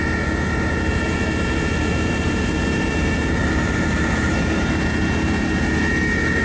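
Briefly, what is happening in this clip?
Fire engines running at a fire scene, their engines and pumps making a steady drone with a constant high-pitched whine.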